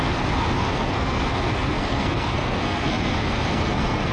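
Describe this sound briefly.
Steady wind noise on the microphone of a motorcycle riding along at road speed, with the bike's running and road noise underneath.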